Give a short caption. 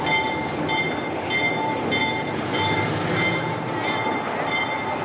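Railroad passenger cars rolling slowly past, a continuous rumble and rattle with a steady, rapidly pulsing ringing over it, plus people talking nearby.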